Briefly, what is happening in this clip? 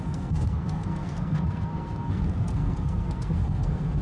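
Road and engine noise inside a car's cabin at highway speed: a steady low rumble.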